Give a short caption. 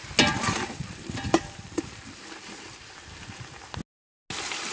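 A utensil stirring and scraping in a pan of sizzling food, with clicks and knocks. After a break comes a steady sizzling hiss.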